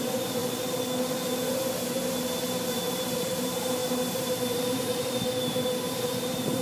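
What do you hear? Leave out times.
Home-built quadcopter's electric motors and propellers humming steadily, the pitch wavering slightly up and down.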